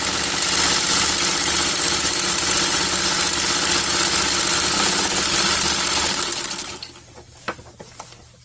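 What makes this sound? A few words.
sewing machine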